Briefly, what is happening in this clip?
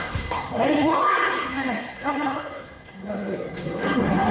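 Table tennis ball clicking off paddles and the table in doubles rallies, a run of sharp ticks with short gaps between points.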